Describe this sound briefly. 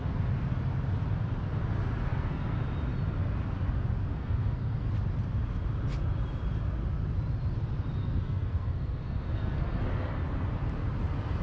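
Steady street traffic noise with a constant low rumble.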